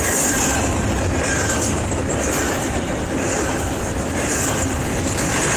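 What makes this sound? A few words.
freight train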